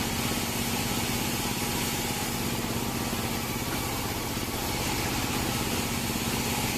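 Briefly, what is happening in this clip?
Band sawmill running steadily while it saws Merkus pine logs into slabs and boards.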